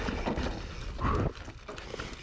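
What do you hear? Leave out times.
Mountain bike ridden down rocky forest singletrack: tyres rolling over dirt, roots and rocks, with the bike rattling and knocking sharply over bumps throughout. A constant low rumble of wind on the microphone lies under it all.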